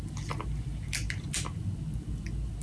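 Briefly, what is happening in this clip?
Close-miked eating sounds: chewing and lip-smacking on crab meat, with many sharp clicks and cracks from crab shell being handled and broken, over a steady low hum.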